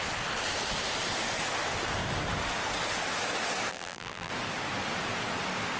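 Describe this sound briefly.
Surf washing on a beach with wind on the microphone.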